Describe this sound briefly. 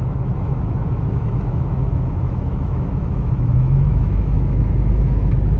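Car engine and road noise heard from inside the cabin while driving, a steady low rumble.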